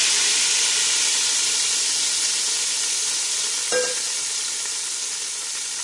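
A tadka of hot oil with cumin seeds and whole dried red chillies sizzling hard as it hits the liquid kadhi in a steel pot, the hiss easing off gradually. A short tap sounds about halfway through.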